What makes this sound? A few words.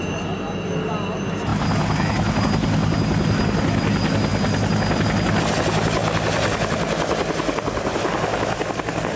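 jet, helicopter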